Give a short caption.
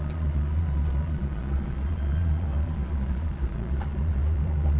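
Steady low cabin drone of a Boeing 787-9 airliner in cruise flight.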